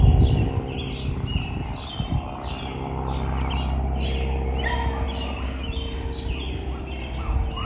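Small birds chirping and twittering again and again, over a steady low rumble with a faint hum.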